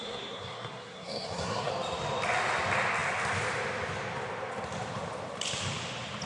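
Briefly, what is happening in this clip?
Indoor futsal game in a large echoing gym: short high squeaks of sneakers on the court.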